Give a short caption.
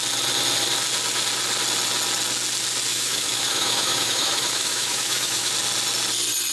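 Belt grinder running with a steady motor hum while a 5160 steel knife blank is ground against a worn 36-grit belt to rough out its profile, the abrasive giving a continuous high hiss.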